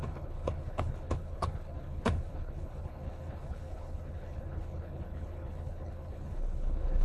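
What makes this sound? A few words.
truck engine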